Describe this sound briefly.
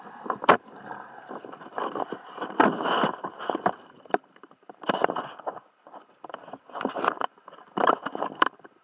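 Lake water sloshing and splashing around a camera at the surface against a fiberglass boat hull, heard muffled, with many sharp clicks and crackles throughout.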